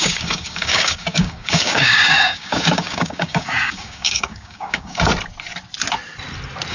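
Irregular sharp clicks and knocks of hand tools and parts being handled in a car's engine bay, about eight of them, the loudest a little over four and a half seconds in.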